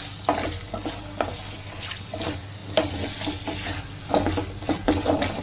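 Wooden spatula stirring and scraping chicken and onions in a metal pan over a frying sizzle, working loose the browned bits caught on the bottom. The scrapes come quicker and louder from about two-thirds of the way in.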